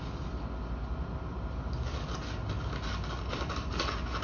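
Scissors cutting through a folded sheet of paper: faint, irregular snipping that grows a little more frequent and louder in the second half.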